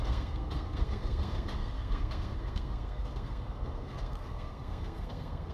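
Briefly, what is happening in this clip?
A Euro 6 Alexander Dennis Enviro500 MMC double-decker bus heard from inside the cabin while on the move: the Cummins L9 diesel engine and ZF automatic gearbox give a steady low rumble.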